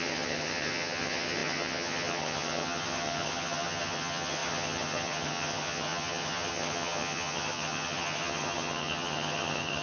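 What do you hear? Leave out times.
Water of the Cibeles Fountain pouring over the stepped edges of its tiered basins, a steady rushing hiss.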